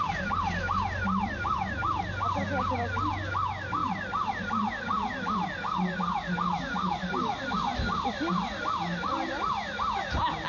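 Vehicle alarm siren sounding in a fast repeating pitch sweep, about four sweeps a second, over a low engine rumble that fades about halfway through.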